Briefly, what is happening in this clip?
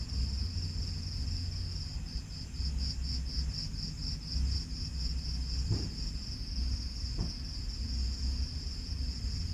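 Crickets chirping in a continuous high trill, pulsing fast and evenly, over a low rumble.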